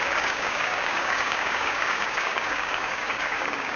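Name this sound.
audience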